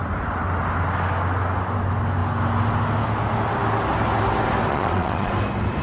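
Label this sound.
traffic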